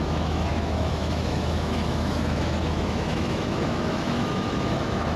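Delhi Metro train standing at an underground platform: a loud, steady hum and rumble with no distinct knocks or calls.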